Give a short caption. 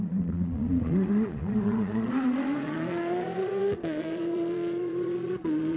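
Porsche 997 GT3 rally car's flat-six revving hard up through the gears.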